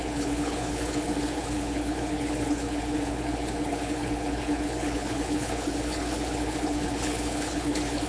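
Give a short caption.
Breaded chicken pieces deep-frying in hot oil in a stainless steel pot, the oil bubbling and sizzling steadily with a few faint pops, over a steady low hum.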